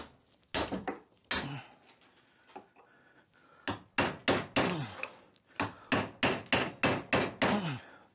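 Hand hammer pounding the old ball joint out of a VW Beetle trailing arm held in a bench vise, sharp metal-on-metal blows with a ringing tail. Four spaced blows, a pause of about two seconds, then a run of about a dozen quicker blows, roughly three a second.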